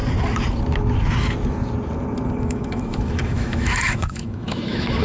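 A baitcasting rod being cast: about three and a half seconds in, a short rushing swish that ends in one sharp click. A steady low rumble and a few faint clicks run underneath.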